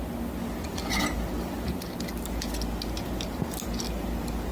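Handling noise from small parts: scattered light clicks and ticks with a brief rustle about a second in, over a low steady hum.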